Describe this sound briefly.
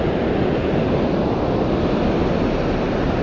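Steady rushing noise of river water flowing below a weir, mixed with wind buffeting the microphone.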